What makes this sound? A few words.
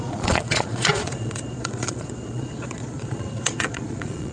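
air rifle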